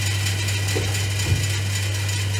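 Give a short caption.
Gas water heater running.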